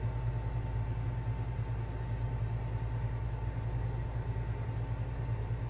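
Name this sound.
machine hum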